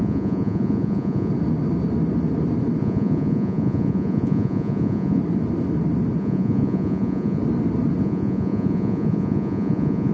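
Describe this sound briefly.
Steady cabin noise of an Airbus A320 airliner in cruise: an even, deep rush of engines and airflow that does not change.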